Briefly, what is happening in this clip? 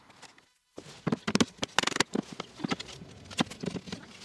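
Wooden panels knocking and clattering against a wooden frame as they are worked into its grooves by hand.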